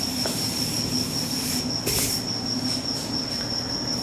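A steady high-pitched whine over a low hum of room or recording noise. About two seconds in there is a short rubbing swish, a felt duster wiping the chalkboard.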